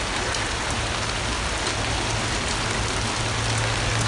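Heavy rain falling on leaves: a steady even hiss with the sharp clicks of large raindrops striking close by, one louder about half a second in.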